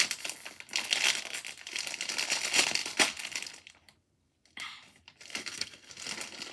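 Plastic snack bag crinkling as it is folded and squeezed in the hands, with a brief pause a little after the middle before the crinkling starts again.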